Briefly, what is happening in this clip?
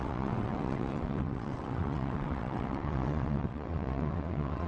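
Steady city street traffic: car engines and road noise in a continuous low rumble.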